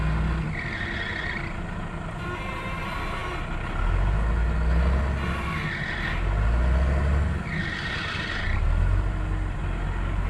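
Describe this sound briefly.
Caterpillar wheel loader's diesel engine working a log grapple.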